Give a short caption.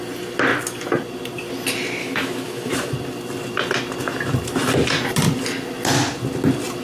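A knife chopping through a block of cheese onto a wooden cutting board in separate sharp knocks.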